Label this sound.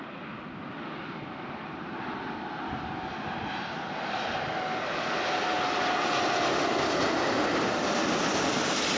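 jet airliner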